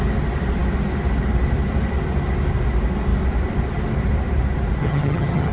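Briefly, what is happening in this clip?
Steady road and engine noise from inside a car driving through a road tunnel.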